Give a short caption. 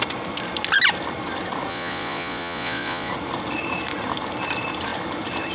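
Mini-lathe running while a drill bit is hand-fed into a spinning steel bolt to drill a center hole. The cutting makes a steady, low-level noise.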